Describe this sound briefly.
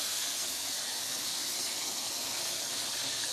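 Hot oil sizzling steadily and loudly as a whole Chinese pomfret shallow-fries in a stainless steel wok after being turned over.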